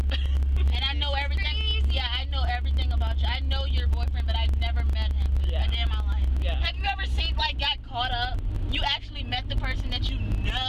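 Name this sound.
car interior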